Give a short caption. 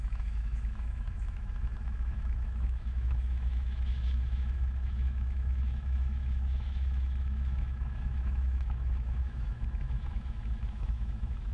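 Motorbike riding along a road: a steady low rumble of the engine and wind buffeting the microphone.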